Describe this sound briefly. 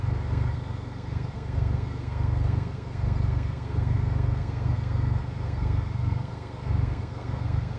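2018 Honda Accord engine idling: a low rumble that swells and dips unevenly in loudness.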